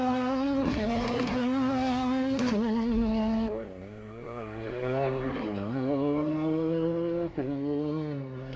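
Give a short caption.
Off-road rally cars and side-by-side buggies racing at full throttle, one after another. The engine pitch climbs and drops again and again through gear changes, and the sound switches abruptly from one vehicle to the next.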